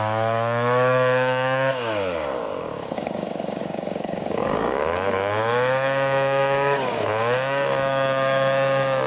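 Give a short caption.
Stihl 070 two-stroke chainsaw idling low.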